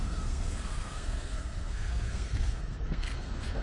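Outdoor background of steady road-traffic hiss, with a low, uneven rumble of wind on the microphone.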